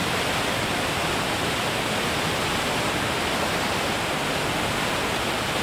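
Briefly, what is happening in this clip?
Steady, even hiss with no engine note, tones or separate events, strongest in the upper-middle range and unchanging throughout.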